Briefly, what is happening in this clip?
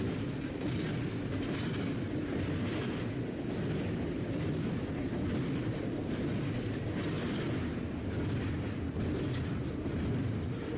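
BNSF double-stack intermodal train's container-laden well cars rolling past, a steady loud rumble with repeated clacks of wheels over rail joints.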